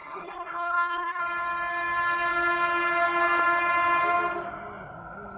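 Horn of an approaching WAP-7 electric locomotive hauling an express, sounded in one long steady blast of about five seconds that grows louder. After the horn stops, the running noise of the oncoming train starts to build near the end.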